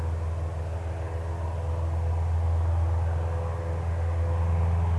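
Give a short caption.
Cessna 172R Skyhawk's four-cylinder Lycoming engine and propeller at full takeoff power during the takeoff roll and climb-out. The sound grows louder as the plane climbs past.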